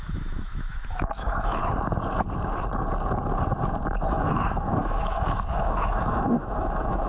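Steady rushing, gurgling water noise picked up by a camera dipped under the surface of shallow floodwater over grass, with a few soft knocks.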